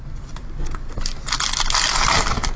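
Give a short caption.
Plastic shrink wrap and foil wrappers of hockey card packs being slit, torn open and crinkled in several bursts, with small clicks and taps of cardboard and packs being handled in between.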